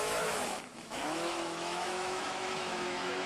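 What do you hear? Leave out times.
Supercharged V8 engine of a drag-racing Audi 80 at full power as the car launches and runs down the strip.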